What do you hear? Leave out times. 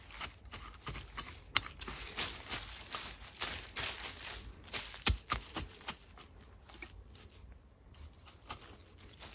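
Close, irregular scraping, crunching and rustling of fingers and a small hand cultivator working dry, leaf-strewn garden soil while planting stem cuttings, with a few sharper clicks.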